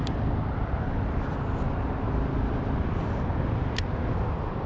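Steady road traffic from cars crossing the highway bridge overhead: a constant low rumble and tyre hiss. Two sharp clicks stand out, one just after the start and one about four seconds in.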